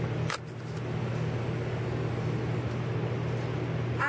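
Steady low machine hum, with a single sharp click about half a second in.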